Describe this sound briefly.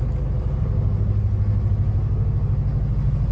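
A steady low engine-like drone, a continuous hum with an uneven rumble underneath.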